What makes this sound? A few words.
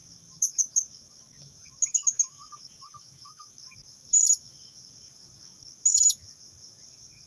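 hanging parrot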